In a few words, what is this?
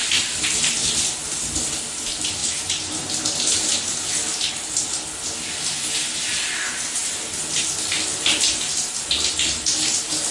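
shower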